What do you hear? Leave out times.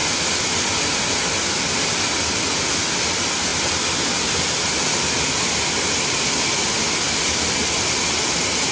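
Waterfall pouring heavily over rock into a churning plunge pool: a steady, even rush of falling water.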